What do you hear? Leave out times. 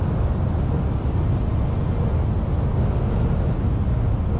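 A car driving, heard from inside the cabin: its engine and tyres make a steady low rumble of road noise.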